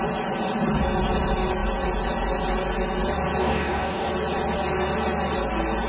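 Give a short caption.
Steady, loud turbine whine and rushing noise of a jet aircraft on the apron, with a single high tone held throughout.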